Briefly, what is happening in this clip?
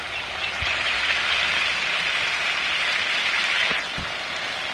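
Onion and ground-spice paste frying in oil in an iron karai, a steady sizzle, being fried down.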